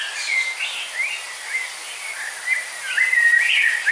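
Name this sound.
birds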